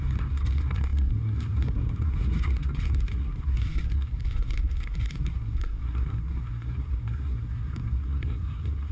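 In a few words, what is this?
car engine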